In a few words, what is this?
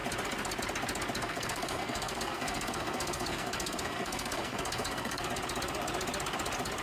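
tractor engine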